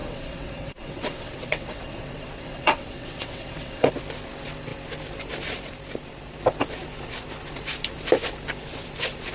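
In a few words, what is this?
hand mixer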